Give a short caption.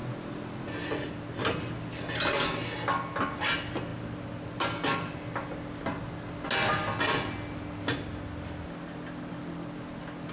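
Metal exhaust pipe clinking and clanking as it is fitted by hand under the truck.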